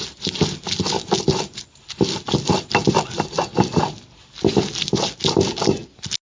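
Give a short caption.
Stone roller rubbed rapidly back and forth on a flat grinding stone (sil-batta), crushing wet roselle into chutney paste.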